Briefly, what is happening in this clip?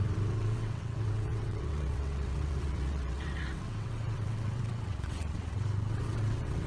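Small engine of an open vehicle running steadily.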